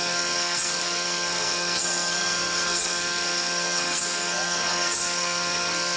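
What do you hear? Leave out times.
Electric-resistance forging machine running steadily while it heats a steel bar end to forging temperature.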